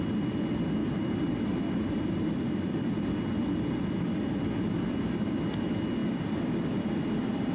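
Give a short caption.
Cabin noise of a Boeing 737-800 with CFM56 engines on short final, a steady roar of engines and airflow.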